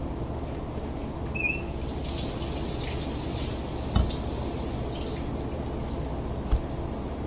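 Steady low hum of kitchen ventilation, with water running at a sink for a couple of seconds, a brief high chirp, and two knocks on the plastic cutting board as the knife and fish fillet are handled.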